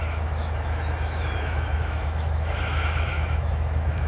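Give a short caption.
Diesel locomotive of a coal train approaching, its low engine drone growing steadily louder.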